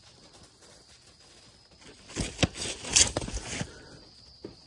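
Scuffling footsteps and rustling on the ground, a burst of a second or two with a few sharp clicks, starting about two seconds in after a near-quiet start.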